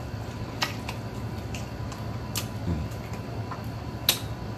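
Close-up eating sounds of a man working the meat off a hot chicken wing: soft chewing with a few sharp lip smacks about every second and a half, and a short low hum a little past halfway.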